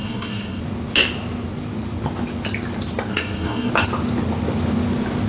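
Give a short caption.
Hot sauce being shaken from a bottle onto catfish steaks in a stainless steel bowl: soft drips and a few light ticks.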